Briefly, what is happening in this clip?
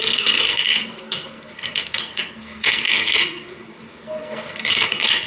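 Thick white slate pencils being handled: dry clicks and clatters as the pencils knock together on a plastic tray, mixed with short scraping rubs.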